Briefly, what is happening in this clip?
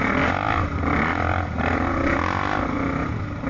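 Dirt bike engine running under varying throttle as it is ridden up a rough trail, revving up and down repeatedly.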